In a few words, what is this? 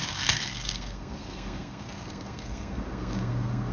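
candy wrappers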